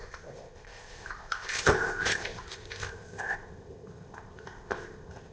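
Hard plastic capsule twisted and pried apart by hand, cracking and clicking in a burst about one and a half seconds in, followed by a few smaller clicks.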